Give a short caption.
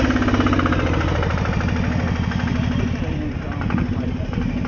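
Hayes M1030M1 diesel military motorcycle idling with a rapid, even clatter.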